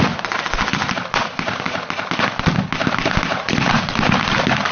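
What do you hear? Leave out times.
Staged battle gunfire, most likely blanks: rifle and automatic-weapon shots in rapid, near-continuous succession.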